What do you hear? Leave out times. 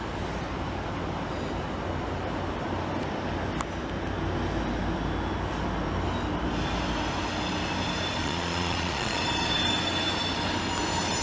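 Commuter train of bilevel passenger coaches rolling past on an elevated line, a steady rumble of wheels on rail.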